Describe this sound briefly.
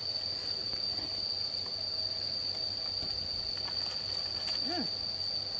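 Insects trilling in one steady, unbroken high-pitched drone.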